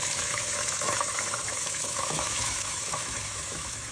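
Garlic-ginger paste sizzling hard in hot oil with fried onions in a pot, just after it goes in, easing a little towards the end. A few light knocks of a wooden spoon against the pot as it is stirred.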